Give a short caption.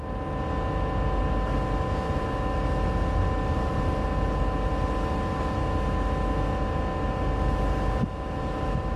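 Steady drone of a ship's engines: a low rumble under several constant whining tones, with wind on the microphone and rushing water.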